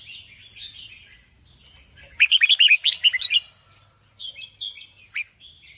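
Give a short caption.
Red-whiskered bulbul singing.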